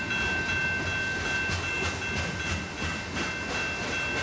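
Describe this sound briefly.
Freight train cars rolling past at speed: a steady heavy rumble of wheels on rail with clickety-clack over the rail joints. A thin high ringing tone runs under it throughout.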